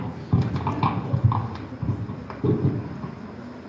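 A handful of dull thumps and knocks, irregularly spaced and loudest near the start: handling noise from a microphone on its stand as it is adjusted before speaking.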